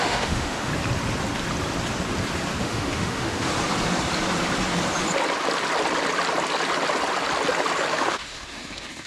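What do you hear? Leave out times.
Running water: a spout pouring from a pipe in a stone wall and a small stream splashing over mossy rocks.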